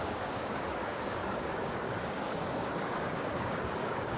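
Shallow, rocky river running over stones: a steady rush of water.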